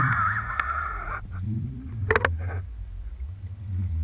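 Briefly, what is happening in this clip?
Muffled underwater sound picked up by a GoPro in its waterproof housing on a deep-water halibut rig: a steady low rumble.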